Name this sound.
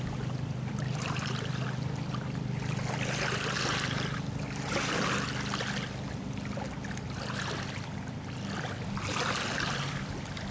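lake waves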